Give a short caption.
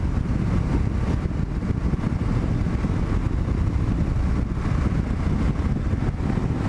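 Kawasaki KLR650's single-cylinder engine running at a steady cruise, mixed with wind noise on the helmet-mounted microphone.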